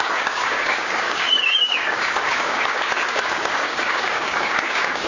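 Audience applauding steadily, with a brief high whistle about one and a half seconds in.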